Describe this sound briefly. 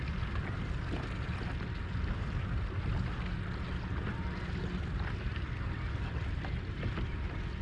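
Steady low rumble of a fishing boat under way, its Suzuki outboard running, mixed with wind on the microphone.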